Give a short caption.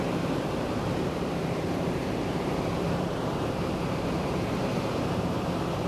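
B-17G bomber's Wright R-1820 Cyclone nine-cylinder radial engines running steadily on final approach, with a low, even drone under a rush of airflow, heard from inside the fuselage.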